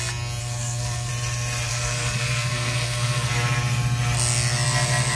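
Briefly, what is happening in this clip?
Corded electric hair clippers with a half-inch number 4 guard buzzing steadily while cutting through short, tightly curled hair. A rasping hiss comes and goes over the buzz as the blades pass through the hair.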